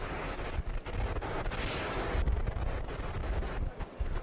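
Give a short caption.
Falcon 9's nine first-stage Merlin engines during ascent, heard from the ground as a continuous rumble with a rapid crackle.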